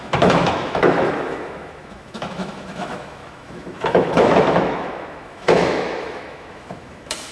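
A few loud clunks and knocks, each ringing out with echo in the garage, the kind made by handling parts or tools under the raised hood of a pickup.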